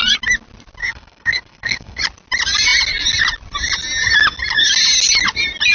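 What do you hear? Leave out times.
Peregrine falcon chicks begging: high-pitched cheeping calls in quick bursts.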